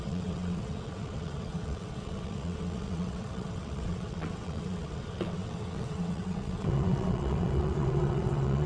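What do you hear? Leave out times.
Steady low rumble and engine hum of a city bus in motion, heard from inside the passenger cabin.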